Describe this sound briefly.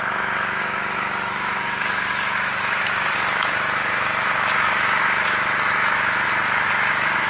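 Steady outdoor background hum and hiss, like a distant engine or machine running, with a few faint clicks.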